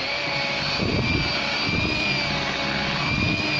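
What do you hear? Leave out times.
A metal spoon clicking and tapping against a plastic bowl while stirring thick mascarpone cream.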